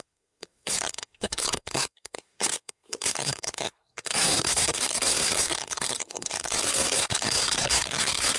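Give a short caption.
Crackling, rustling handling noise: the microphone brushing against a cat's fur and the petting hand. It begins as a few sharp clicks.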